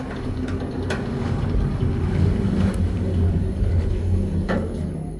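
Sound-brand hydraulic elevator working after a car button press: a steady low hum with a few light clicks as the automatic doors close, then a louder thump near the end.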